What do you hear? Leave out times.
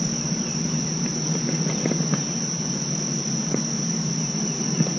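A steady high-pitched insect trill.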